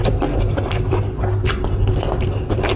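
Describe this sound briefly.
Close-miked chewing and biting as a man eats spicy chicken leg curry and rice by hand: wet mouth clicks and smacks with occasional crunches, irregular all through, over a faint steady hum.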